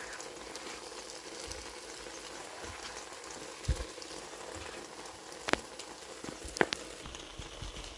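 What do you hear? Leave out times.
Omelette frying softly in a non-stick pan, a faint steady crackling sizzle.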